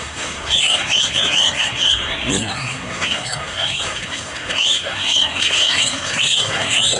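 Guinea pigs wheeking: many short, rising squeaks repeated in quick runs.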